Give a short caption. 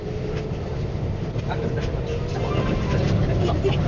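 Keihan 8000 series electric train running, heard from inside the front car and played back sped up: a steady rumble from the wheels and track, with a faint gliding whine and scattered clicks.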